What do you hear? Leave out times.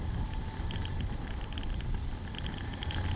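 Motorcycle running at road speed while riding, a steady low rumble mixed with wind noise on the microphone.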